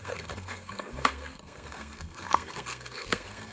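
Inflated grey 260 latex twisting balloons rubbing and squeaking against each other as they are twisted and handled, with three sharp squeaks about a second apart.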